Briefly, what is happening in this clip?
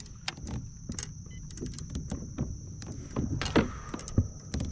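Scattered clicks and knocks of fishing tackle and kayak hardware as an angler works a rod and leans over the side of a plastic fishing kayak.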